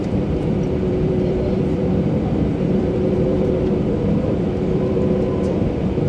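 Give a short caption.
Cabin noise of an Airbus A320-232 taxiing, its IAE V2500 turbofan engines at idle: a steady hum with a constant whine-like tone held through it.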